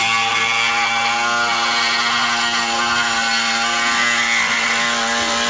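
Power cutting tool running at a steady pitch, cutting through the rusted sheet metal of a truck's rocker panel.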